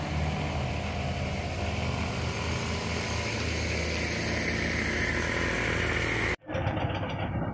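Car engines and tyre noise from vehicles climbing a steep hill road, steady throughout, cutting off abruptly near the end.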